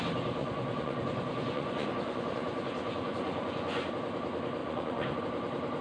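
A motor-driven machine running steadily: a constant drone with a fixed hum, broken by a few short hissing spurts.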